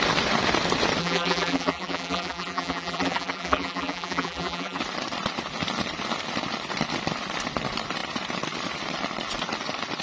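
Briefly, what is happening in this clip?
Heavy rain falling on the shelter: a steady hiss of many close, crackling drop impacts.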